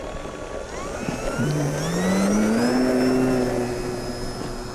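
FliteTest Storch RC plane's brushless electric motor (Flash Hobby 3530 1100kv) spinning a 10x6 APC propeller, throttled up for takeoff. The whine rises in pitch from about a second in, is loudest about two and a half seconds in, then fades as the plane rolls away down the runway.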